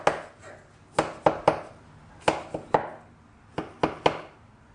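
Kitchen knife stabbing down into bread dough in a metal loaf pan to poke holes in it. The taps come in quick runs of about three, a new run starting every second and a quarter or so.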